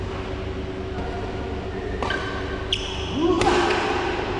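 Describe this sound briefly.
Badminton racket strikes on a shuttlecock during a fast rally.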